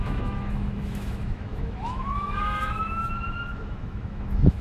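Emergency vehicle siren wailing, rising slowly in pitch in one long sweep from about two seconds in, over a steady low rumble.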